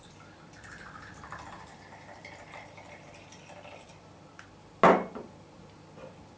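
Liquid poured from a small glass bottle into a shot glass: a faint trickle whose pitch rises slightly as the glass fills. About four and a half seconds in, a single sharp knock as the glass bottle is set down on the counter.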